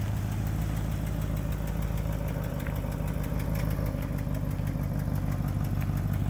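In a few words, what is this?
pickup engine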